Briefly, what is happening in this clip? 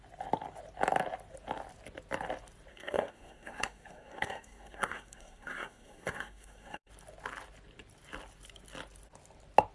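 Dry clay being bitten and chewed.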